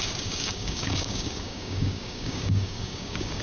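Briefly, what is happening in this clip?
Scattered small clicks and light knocks over a steady hiss, with a few dull thumps.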